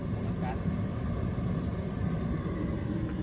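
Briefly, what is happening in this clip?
Kerosene-fired forced-air heater running, its electric fan and kerosene burner making a steady, low-pitched rushing noise that holds an even level throughout.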